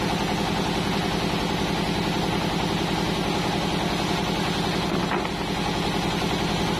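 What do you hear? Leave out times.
Sawmill band saw machinery running steadily, a loud continuous engine-like drone.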